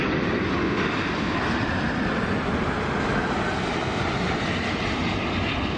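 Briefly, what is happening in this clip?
Airbus A350-1000 airliner passing low on final approach, its Rolls-Royce Trent XWB engines making a loud, steady jet rush.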